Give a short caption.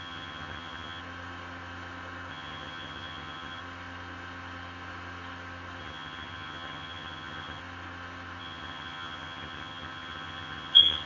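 Steady low electrical hum with light hiss, unchanging throughout.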